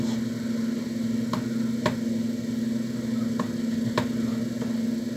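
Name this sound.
computer mouse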